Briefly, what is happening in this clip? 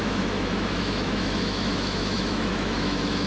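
Tracked feller buncher's diesel engine running steadily under load as its saw head pushes a hinge-cut red oak over.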